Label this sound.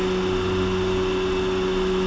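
airplane engine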